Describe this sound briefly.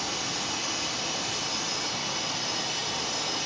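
Jet airliner engine sound played over the model airport's loudspeakers: a steady rushing roar with a faint high whine, holding at one level.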